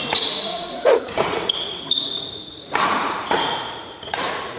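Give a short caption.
Badminton doubles rally in an echoing hall.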